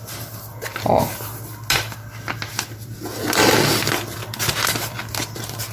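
Clear PVC plastic bag crinkling and rustling as it is handled and its drawstring cord pulled closed, in short faint bursts, the longest a little past the middle.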